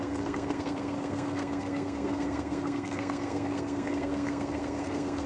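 Wallago catfish curry bubbling at a boil in a pan, a steady liquid hiss and crackle, with a steady low hum underneath.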